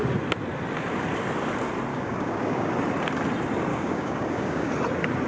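Skateboard wheels rolling over stone paving, a steady rolling noise, with a sharp click near the start and another near the end.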